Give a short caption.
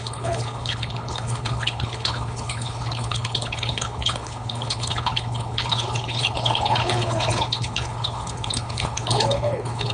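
Water from an aquarium filter return dripping and trickling into the tank: an irregular patter of small drips over a steady low hum.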